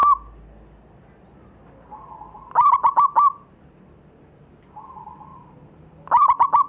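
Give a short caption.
Zebra doves (perkutut) cooing.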